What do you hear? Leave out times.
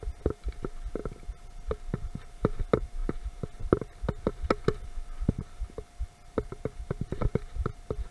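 Mountain bike descending a rough, leaf-covered forest singletrack: frame and components rattle and knock in irregular clusters over roots and rocks, over a constant low rumble.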